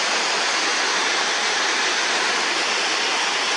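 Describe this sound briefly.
Steady rushing of a mountain creek, an even wash of water noise.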